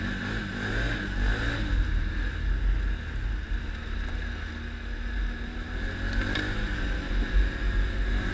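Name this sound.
ATV engine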